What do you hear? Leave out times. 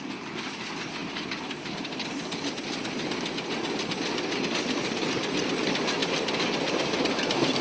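Small narrow-gauge steam locomotive running past with a train of open passenger coaches: a fast, dense rattle of beats from its exhaust and running gear, with hiss, growing steadily louder as it draws near.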